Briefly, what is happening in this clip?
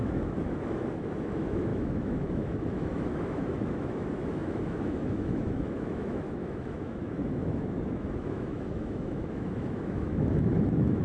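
Wind rush buffeting the camera microphone of a Kawasaki ZZR1400 sport bike at high speed.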